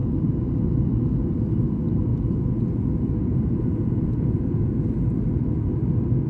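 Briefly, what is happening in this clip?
Steady low rumble of a jet airliner's engines and rushing air, heard from inside the passenger cabin in flight, with a faint constant whine over it.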